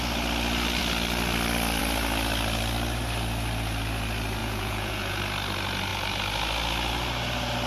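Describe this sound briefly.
Tractor engine running under load as the tractor's iron cage wheels churn through a flooded paddy field, puddling the mud.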